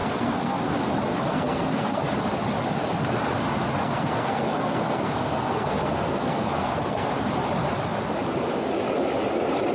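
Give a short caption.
Steady rushing of a small stream's water flowing past the bank, with no separate splashes or knocks.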